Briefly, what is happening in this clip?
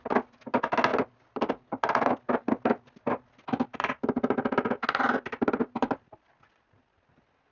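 Hardwood shelf parts knocking, rattling and scraping against each other as they are fitted together.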